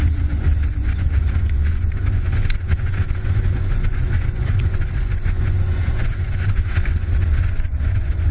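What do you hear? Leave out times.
Fire truck's diesel engine running at road speed, a heavy low rumble with wind and road noise on the hood-mounted camera.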